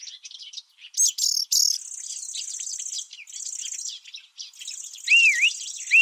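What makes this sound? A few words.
birds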